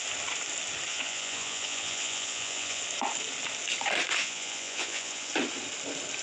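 Chopped onion and tomato frying in oil in a wok, a steady sizzle, with a few light clicks a little past the middle.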